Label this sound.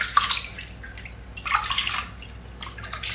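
water splashing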